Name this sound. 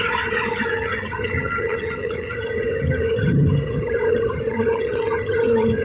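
tractor mower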